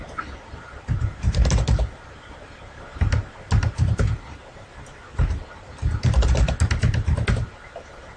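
Typing on a computer keyboard in three short bursts, each a quick run of key clicks, with quiet pauses between.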